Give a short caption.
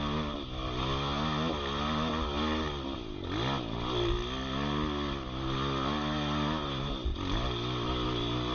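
Dirt bike engine ridden on a trail, heard from the rider's camera, revving up and down through the gears.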